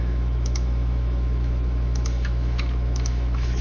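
A few scattered computer keyboard key presses, typing a number into a spreadsheet, over a steady low electrical hum.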